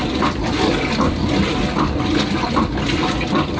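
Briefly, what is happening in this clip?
Top-loading washing machine running a wash with a load of whites: water churning and swishing in the drum.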